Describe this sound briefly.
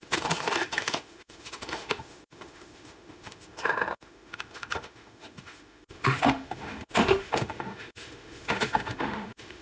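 Bottles and toiletries being set down one by one into clear plastic organizer bins: a run of irregular clicks and taps of plastic and glass bottles against acrylic.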